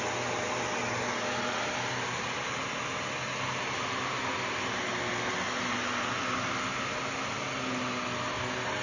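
Shark bagless upright vacuum cleaner running steadily as it is pushed over carpet: a continuous motor hum under the rush of suction.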